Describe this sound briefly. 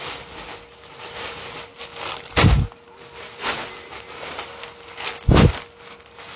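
Clothes and plastic packaging being handled: soft rustling and crinkling of plastic bags and fabric.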